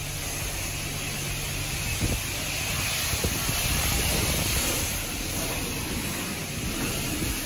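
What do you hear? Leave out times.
Self-serve car wash pressure wand spraying water onto a pickup truck's body: a steady hiss of spray, with a low hum underneath.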